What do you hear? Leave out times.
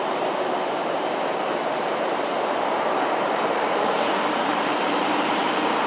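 Steady rumble of an idling diesel semi-truck engine, with a few sharp clicks and knocks scattered through.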